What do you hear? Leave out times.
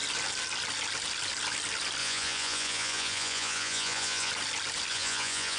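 Water trickling and splashing steadily as it spills from tier to tier of a Peaktop 201601PT polyresin stacked-stone four-tier bowl fountain.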